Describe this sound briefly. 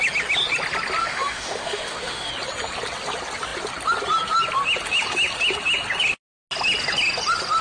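Birds chirping and trilling over a steady trickle of running water. It is a short nature recording looped.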